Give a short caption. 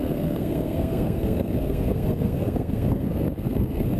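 KTM 690 SMC R's single-cylinder four-stroke engine running at road speed. Its note shows now and then through a steady wind rumble on the bike-mounted microphone.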